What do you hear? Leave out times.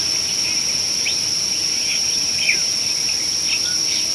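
Bush ambience: a steady high insect drone with scattered short bird chirps.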